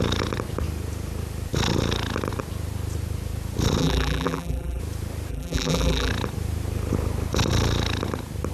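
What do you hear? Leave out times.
Domestic cat purring steadily.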